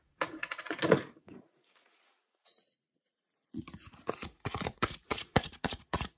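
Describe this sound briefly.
Fingernail scratching the coating off an instant lottery scratch-off ticket.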